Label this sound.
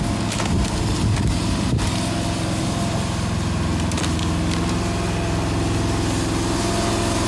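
truck engine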